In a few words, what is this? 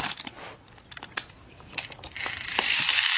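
toy train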